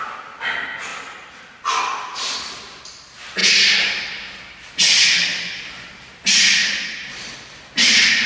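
A man's sharp, forceful exhales, one at each swing of a heavy kettlebell, about every one and a half seconds. The first two are lighter and the next four louder, each starting suddenly with a hiss and a low grunt, then fading.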